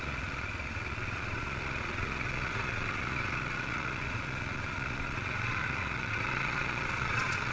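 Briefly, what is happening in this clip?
ATV engine running steadily at low speed while riding.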